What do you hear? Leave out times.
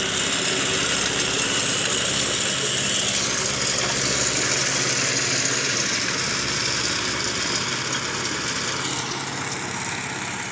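Compact diesel tractor engines running steadily under load, driving rotary tillers through dry, cloddy soil.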